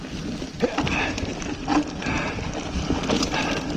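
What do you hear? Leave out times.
Mountain bike rolling down a leaf-covered dirt forest trail: tyre noise over dirt and leaves with irregular knocks and rattles from the bike over bumps, and a few brief squeaks.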